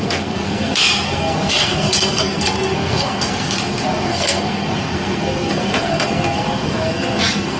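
Faber kitchen chimney (range hood) fan running with a steady hum, while stainless steel pots, plates and lids clink and knock against each other several times.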